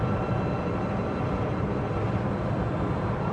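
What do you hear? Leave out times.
Cabin noise inside a Citroën Ami electric car driving steadily on wet roads: a constant rumble of tyres and road, with a thin, steady high whine over it.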